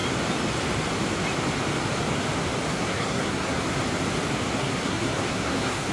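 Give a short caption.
Steady rushing of white water pouring over a wide, low rock ledge of a river waterfall.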